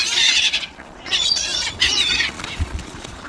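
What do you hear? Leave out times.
A flock of gulls squawking, in four bursts of many overlapping high-pitched calls.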